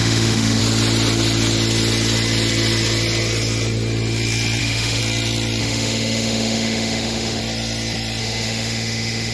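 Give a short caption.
Honda CD 70 motorcycle's single-cylinder four-stroke engine running at a steady speed, belt-driving a tubewell pump, with water gushing from the outlet pipe.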